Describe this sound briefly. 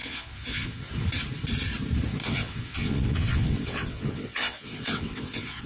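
Chopped red onion sizzling in a hot aluminium wok, starting as it is tipped in, while a spatula scrapes and clacks against the pan again and again as it is stirred.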